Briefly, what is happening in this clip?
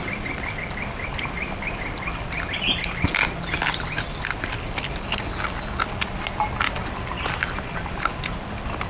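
Close-up eating sounds of people chewing and biting roasted chicken and tearing meat from the bone by hand: scattered wet clicks and smacks of mouths and fingers.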